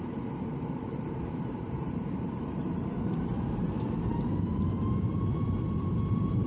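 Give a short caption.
Boeing 737 MAX 8's CFM LEAP-1B jet engines heard from inside the cabin, spooling up to takeoff thrust.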